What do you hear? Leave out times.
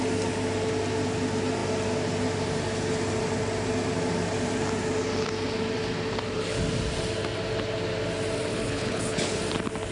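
Coffee roaster's cooling tray running.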